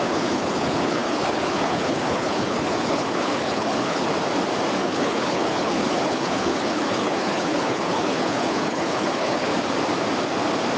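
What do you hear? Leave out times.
Fast mountain river running high and brown with floodwater, rushing over rocks and rapids: a loud, steady rush of water.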